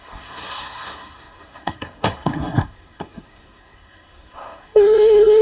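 A few clicks on a telephone line about two seconds in, then a single steady ring tone about a second long near the end: the ringback tone heard while a call rings through.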